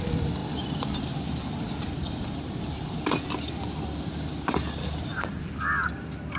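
A motorcycle engine, faint and falling in pitch as the bike slows to a stop, over a quiet outdoor background. Two sharp clicks, close and the loudest sounds here, come about three and four seconds in, with a smaller one about a second later.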